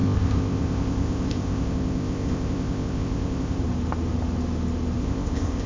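Car engine idling while the car stands still, heard from inside the cabin as a steady low rumble.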